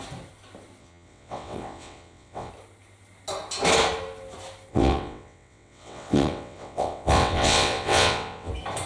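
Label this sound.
handling noise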